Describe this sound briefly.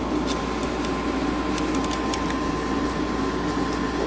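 Scattered light metallic clicks from a valve spring tool and valve parts being handled on a flathead Ford V8's valve springs, over a steady room hum.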